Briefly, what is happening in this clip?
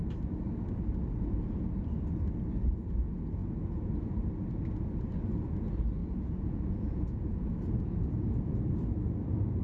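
Cabin noise of a Boeing 737-800 taxiing, its CFM56 jet engines running at taxi power as a steady low rumble.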